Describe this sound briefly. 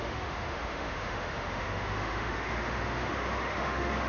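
Boeing 737-700's CFM56 jet engines running at taxi power as the airliner turns toward the runway: a steady rush with a low hum, growing slightly louder.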